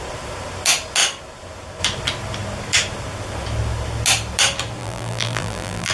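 Socket ratchet on the crankshaft bolt of an LS V8 clicking sharply as its handle is swung back and forth to turn the engine over by hand, the clicks coming mostly in quick pairs about a dozen times.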